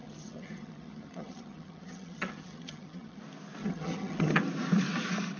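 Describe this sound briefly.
Art supplies being handled at a desk.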